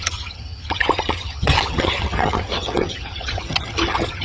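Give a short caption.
Water sloshing and splashing in irregular bursts as a hooked fish thrashes at the surface, with a few sharp clicks.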